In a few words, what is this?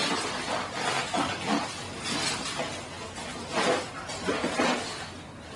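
food bag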